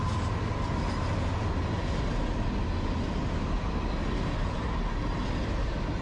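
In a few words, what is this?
freight train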